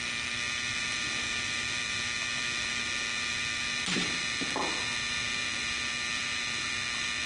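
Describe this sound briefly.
Steady electrical hum with a high whine, broken by a few light clicks and short rustles as small screws and metal parts are fitted onto a carburetor by hand.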